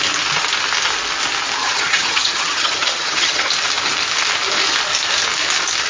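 Breaded cabbage schnitzels frying in hot oil in a pan: a steady sizzle dotted with many small crackling pops.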